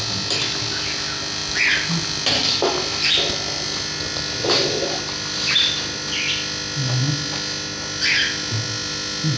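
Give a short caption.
Parrot chirping.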